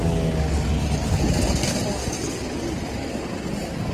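City street traffic: vehicle engines running with a steady low rumble.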